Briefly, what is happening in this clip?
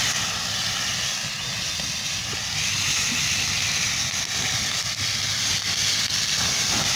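Pieces of fish frying in hot oil in an iron pan over an open wood fire.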